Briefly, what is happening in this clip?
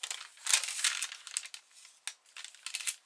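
Paper rustling as sheets are handled and a pasted decorative paper is lifted and laid down.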